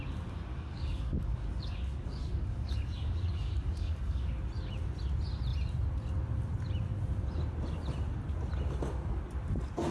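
Small birds chirping over a steady low rumble. A horse's hoof knocks on the trailer floor, lightly about a second in and louder once near the end.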